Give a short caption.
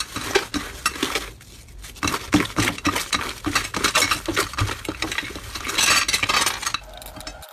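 Hands stretching and squeezing slime, with dense, loud crackling and squelching.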